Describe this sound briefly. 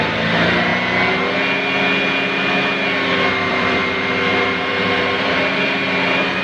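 Electric radiator cooling fan of a Maruti Suzuki Wagon R cutting in and spinning up to a steady whine over the idling engine.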